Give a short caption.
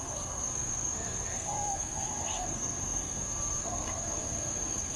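Steady high-pitched insect drone.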